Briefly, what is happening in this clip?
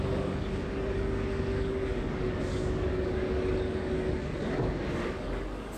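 Diesel engines of M3 amphibious rig vehicles running under load, with steady engine tones and several abrupt changes in sound.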